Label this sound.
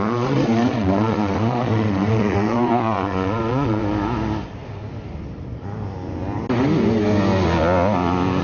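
motorcycle engine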